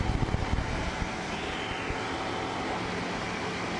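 Cockpit noise of a Tecnam P92 Eaglet light aircraft in its climb after takeoff: the piston engine and propeller running steadily at climb power.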